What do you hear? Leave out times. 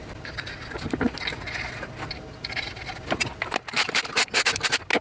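Lug nuts being run onto the wheel studs of a steel wheel with a hand tool.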